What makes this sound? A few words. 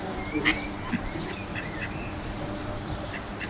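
duckling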